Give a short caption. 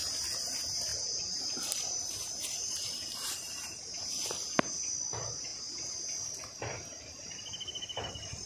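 A steady, high-pitched insect chorus.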